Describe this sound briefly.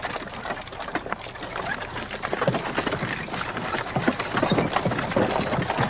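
A horse's hooves clip-clopping as it pulls a carriage, with the carriage clattering along behind.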